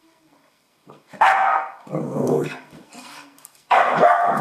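King Charles spaniel barking in loud, sudden barks, three in all, about a second apart, at a cat on the other side of a glass door.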